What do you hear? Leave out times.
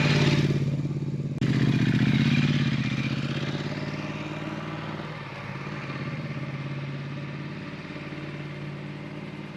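Ducati XDiavel S motorcycle's V-twin engine running under way.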